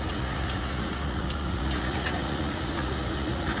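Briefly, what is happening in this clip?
JCB backhoe loader's diesel engine running steadily as the machine digs, with occasional sharp knocks from the digging arm and bucket.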